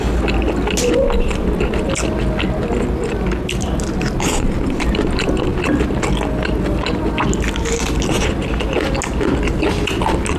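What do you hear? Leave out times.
A person chewing and biting food close to the microphone: wet mouth clicks and small crunches at an irregular pace.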